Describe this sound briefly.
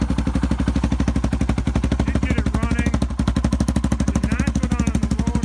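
A 2012 Suzuki DR650's single-cylinder four-stroke engine with a DG aftermarket exhaust being started cold on the choke.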